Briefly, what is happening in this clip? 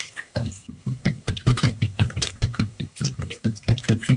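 Fingertips pressing and patting oiled yeast dough flat on a greased plate: a rapid, irregular run of soft taps and light sticky smacks.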